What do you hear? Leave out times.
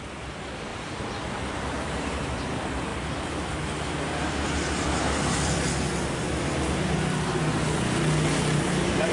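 Street traffic noise, a steady wash of passing vehicles that grows louder throughout.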